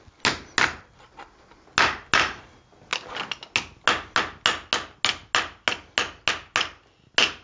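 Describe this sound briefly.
Hammer blows on red-hot folded sheet steel lying on the anvil face, flattening the piece: sharp metallic strikes with a short ring, some spaced out.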